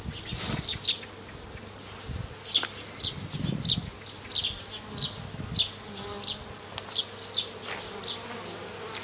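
Honeybees buzzing around their hives in a steady hum. From about two and a half seconds in, a run of short high chirps repeats about one or two times a second.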